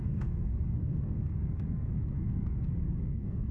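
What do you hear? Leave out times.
Cabin noise of an Airbus A330 moving along the ground: a loud, steady low rumble from its Rolls-Royce Trent 700 engines and rolling wheels, heard through the fuselage, with a few faint clicks.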